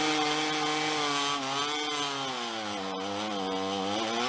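Ported Stihl MS460 two-stroke chainsaw with an expansion pipe running on a dyno, its revs wavering up and down as it runs out of fuel, then dying abruptly near the end.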